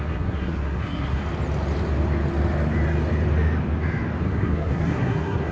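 Steady low outdoor rumble that swells a little midway, with faint voices of people nearby underneath.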